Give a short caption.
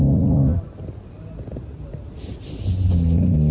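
A person snoring.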